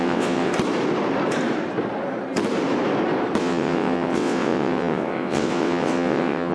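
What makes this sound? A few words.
fireworks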